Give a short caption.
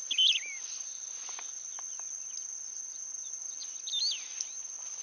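A steady, high insect trill runs unbroken.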